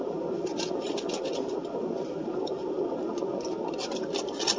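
Eating sounds: a plastic fork clicking and scraping in a foil-lined styrofoam takeout tray, with chewing. They come as a scattered run of short crinkly clicks over a steady low hum, the sharpest clicks just before the end.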